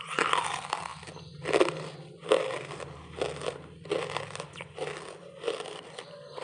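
Close-miked crunching of charcoal lumps being bitten and chewed, a crisp crunch about once a second.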